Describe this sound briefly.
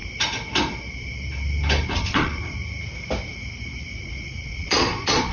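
Metal tools and parts clinking and knocking at a truck's front wheel hub, a dozen or so sharp irregular clinks with a short ring, as a socket wrench is worked on the brake caliper bracket bolts.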